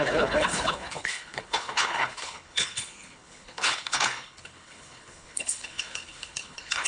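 Wooden chopsticks and tableware clinking and scraping against a metal bowl and a small porcelain dish as food is tipped into the bowl: a few sharp knocks, then lighter clicks with a faint metallic ring.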